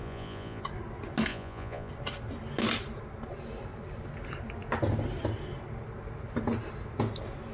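Plastic retaining clips of a Teufel Bluetooth speaker's fabric grille cover snapping loose as the cover is pried off by hand: two sharp clicks about a second and a half apart. Then softer knocks as the cover and speaker are set down on a wooden bench.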